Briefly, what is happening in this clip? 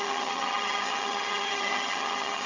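A motor-driven tool runs at a steady, unchanging pitch.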